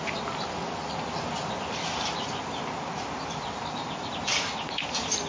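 Steady low background hiss, with a few faint clicks and short bird chirps near the end.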